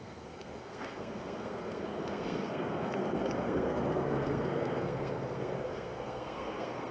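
A motor vehicle passing by: a broad rumble that swells over a few seconds, peaks about halfway with a brief low engine hum, then fades away.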